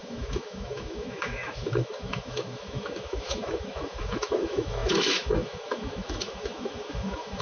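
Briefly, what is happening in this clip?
Small metal magnetic balls clicking and snapping together as they are pressed onto and bent into a shape by hand: scattered sharp clicks at an uneven pace, with a handful of louder snaps.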